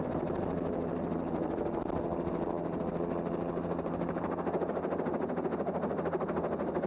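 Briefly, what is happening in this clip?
Quadcopter drone's motors and propellers buzzing steadily in flight, heard close through its own onboard camera.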